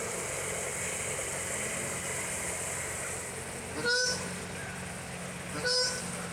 Sound effects > Animals
Waterfowl - South African Shelduck, Stream in Background
Recorded at Hope Ranch with an LG Stylus 2022. These are the goose-like honks of a South African shelduck.
africa, bird, aviary, south-africa, shelduck, duck, fowl, stream, waterfowl